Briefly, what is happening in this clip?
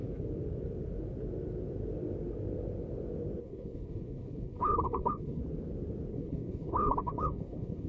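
Zebra dove cooing.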